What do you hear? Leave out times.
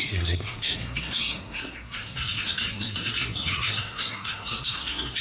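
A colony of small finches, Java sparrows among them, chirping and chattering all at once in many short, overlapping calls, over a faint steady low hum.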